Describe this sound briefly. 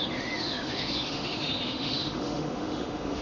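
Birds chirping over steady background noise.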